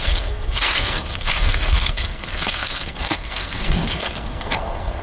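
Irregular rustling and crackling with a few sharp clicks, the sound of someone moving about and handling the camera. It is loudest about a second in and again near the middle.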